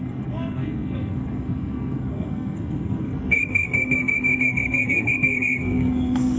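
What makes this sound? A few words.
whistle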